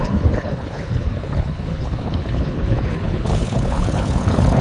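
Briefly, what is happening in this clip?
Riding a road bicycle on asphalt.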